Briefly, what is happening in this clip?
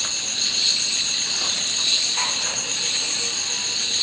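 Steady, high-pitched chirring of crickets.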